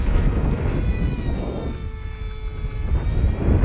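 XK A1200 electric RC glider's motor and propeller whining during a low fly-past, the pitch falling slightly as it goes by, over a strong low rumble of wind on the microphone. There is a short click near the end.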